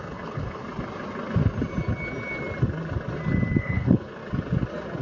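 Vehicle engine idling, with two short high beeps about a second and a half apart.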